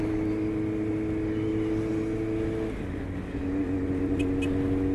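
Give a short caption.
Honda CBX 750 motorcycle's inline-four engine running at steady cruising revs under road and wind noise.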